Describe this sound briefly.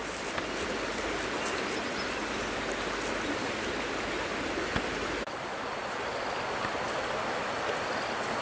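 Steady rushing outdoor background noise, like running water, with no distinct events.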